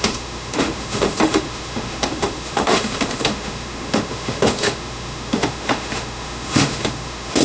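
Pleat spacers (pleat combs) on an Aprilaire furnace filter being snapped loose from the filter media with pliers, one after another down the line: a string of irregular sharp clicks and snaps, a few each second, the loudest about three seconds in.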